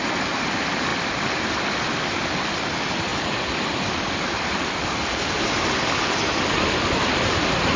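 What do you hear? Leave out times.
Glacial meltwater stream running over rocks.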